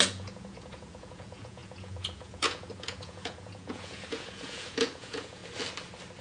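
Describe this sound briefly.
Close-up mouth sounds of a person chewing steak: scattered soft wet smacks, with a few sharp clicks spread through.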